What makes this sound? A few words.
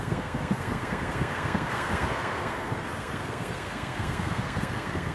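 wind noise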